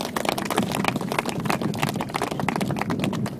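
A small crowd applauding: a dense, irregular patter of hand claps that tapers off near the end.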